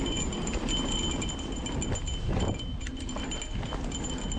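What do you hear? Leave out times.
Nukeproof Giga 297 mountain bike riding a rough dirt trail: a continuous rattle and rumble of tyres and bike over the ground, mixed with wind noise. A steady high whine sits above it.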